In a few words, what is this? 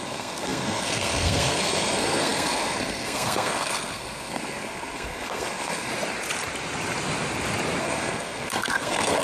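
water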